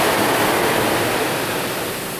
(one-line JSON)
{"title": "Qianshuiwan Bay, Sanzhi Dist., New Taipei City - Sound of the waves", "date": "2016-04-15 07:51:00", "description": "Big Wave, Sound of the waves\nZoom H2n MS+H6 XY", "latitude": "25.25", "longitude": "121.47", "altitude": "20", "timezone": "Asia/Taipei"}